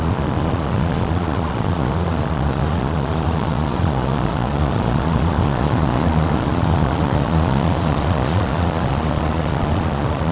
Recording of a strong wind in the middle of the forest.
Recorded with DPA 4560 on Sound Devices MixPre-6 II.
powiat karkonoski, województwo dolnośląskie, Polska, 16 February 2022